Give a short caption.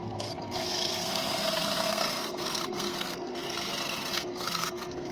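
Gouge cutting the inside of a spinning walnut bowl on a wood lathe: a steady rough scraping with shavings flying off.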